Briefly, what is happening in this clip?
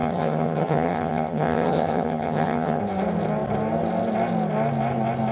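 Suzuki Swift GTI demolition-derby car's engine revved up and down again and again while the car stands still.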